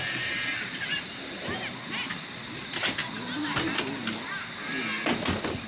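Indian peafowl pecking at food in a metal fire pit, a few sharp taps of its beak against the metal, two of them close together near the end. Faint bird calls can be heard in the background.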